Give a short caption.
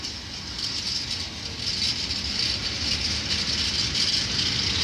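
A freight train's container flat wagons roll past with steady wheel-on-rail noise, rattling and clickety-clack.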